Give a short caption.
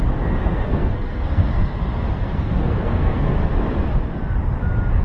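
Wind buffeting the microphone in paraglider flight: a loud, steady rush that swells and dips.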